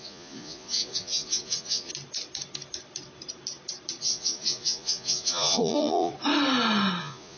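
Dry, stale tortilla wrap crackling as it is pulled open, a quick run of small sharp clicks, about four or five a second, for a few seconds; then a laugh near the end.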